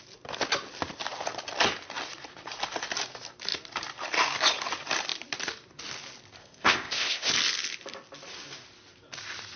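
Plastic wrapping and pack wrappers of an XR football trading card box being crinkled and torn open by hand: an irregular crackling that comes in bursts and eases off for a moment near the middle.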